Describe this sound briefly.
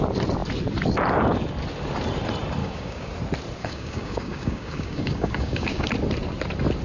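Running footsteps, a quick series of footfalls, picked up by handheld phone microphones along with a low rumble of wind and handling on the mics.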